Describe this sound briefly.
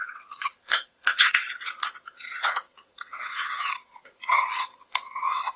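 Slime being squished and stretched by hand, giving sticky, crackly irregular clicking.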